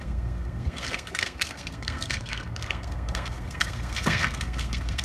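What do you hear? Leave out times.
A husky dashing about and brushing through stiff palm fronds: an irregular run of rustling crackles and clicks over a steady low hum.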